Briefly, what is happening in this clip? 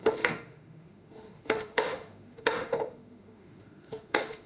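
Knife slicing bitter gourd into rounds on a cutting board.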